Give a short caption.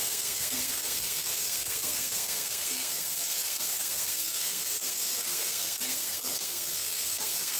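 Sliced onions sizzling in hot oil in a metal kadhai, stirred with a flat metal spatula that clicks and scrapes against the pan.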